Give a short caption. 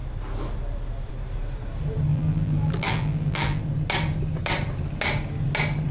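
A hammer striking repeatedly.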